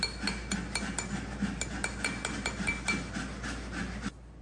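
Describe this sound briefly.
Hand work on silver jewellery at a bench.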